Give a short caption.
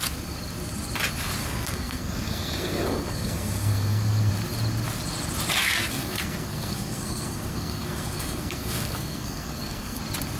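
A rough collie pulling and tearing the husks off an ear of sweet corn with its teeth: scattered short crackles and rips of dry husk.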